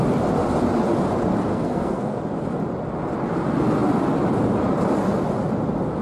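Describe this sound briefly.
Steady rumbling noise of a destroyer and an escorting tugboat under way, mixed with water and wind on the microphone.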